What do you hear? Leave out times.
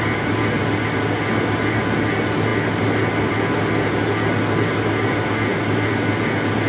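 Rice seed cleaning machine running, a loud, steady hum with several constant tones that never changes.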